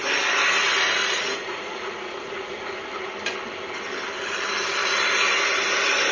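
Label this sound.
wood lathe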